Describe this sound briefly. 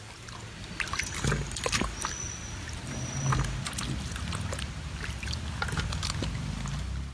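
Water splashing and irregular knocks as pieces of young jackfruit are lifted out of a bowl of water and dropped into a clay pot.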